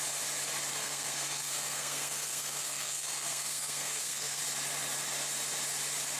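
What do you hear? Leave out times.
Safety valves of the rebuilt Bulleid Light Pacific 4-6-2 steam locomotive 34046 Braunton blowing off, a loud steady hiss of venting steam that does not let up: the boiler is at full pressure while the engine stands.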